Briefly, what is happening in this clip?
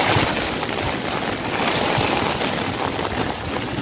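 Heavy typhoon rain and strong storm wind, a dense steady rushing with irregular gusts.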